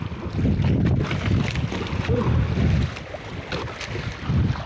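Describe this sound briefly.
Wind buffeting the microphone in irregular gusts, with choppy sea water slapping and splashing against an outrigger boat's hull and floats.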